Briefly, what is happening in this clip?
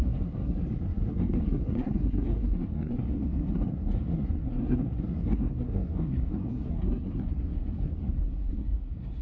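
A car's engine and tyre noise heard from inside the cabin as it drives along a street.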